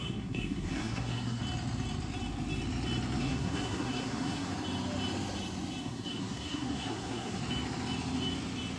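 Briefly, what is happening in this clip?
Truck engine running steadily.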